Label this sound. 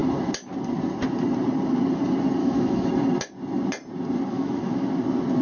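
hammer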